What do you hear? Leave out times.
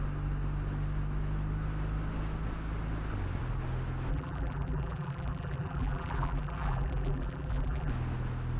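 Kawasaki W800's air-cooled parallel-twin engine running steadily at cruising speed over a constant rush of wind and road noise.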